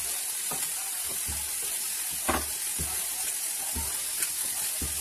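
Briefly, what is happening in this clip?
Steady frying sizzle.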